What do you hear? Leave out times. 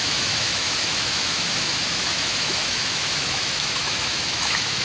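Steady wind over a lake with small wind-driven waves washing against the shore, heard as a continuous, even rush.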